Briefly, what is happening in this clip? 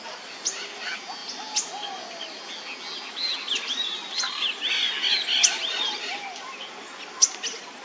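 Wild birds calling.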